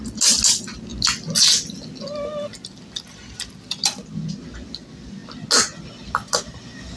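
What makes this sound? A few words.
eating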